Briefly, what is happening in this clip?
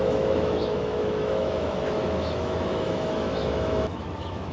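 Outdoor park ambience.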